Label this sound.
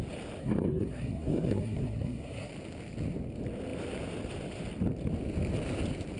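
wind noise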